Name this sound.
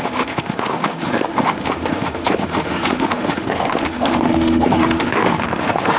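horse hooves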